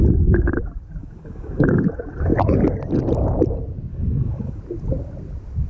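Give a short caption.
Sea water sloshing and splashing around a camera held at the surface as small waves wash over it, mostly low and irregular.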